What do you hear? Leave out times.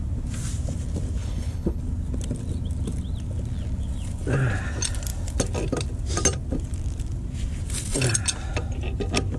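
A pipe wrench and hands working the threaded steel fitting on a gas meter's outlet pipe.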